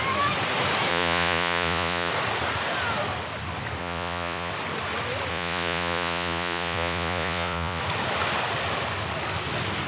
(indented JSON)
{
  "title": "Neringos sav., Lithuania - The beach",
  "date": "2016-07-25 17:36:00",
  "description": "Recordist: Saso Puckovski\nDescription: Sunny day at the beach. Waves, children playing, wind. Recorded with ZOOM H2N Handy Recorder.",
  "latitude": "55.31",
  "longitude": "20.98",
  "altitude": "7",
  "timezone": "Europe/Vilnius"
}